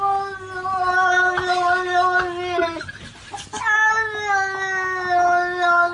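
Domestic cat giving two long, drawn-out yowls, each about three seconds long, held at a steady pitch that sags slightly toward the end of each.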